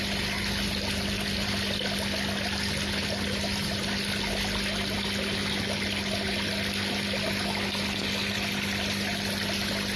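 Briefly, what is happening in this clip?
Water running and trickling steadily into a koi pond, with a low steady hum underneath.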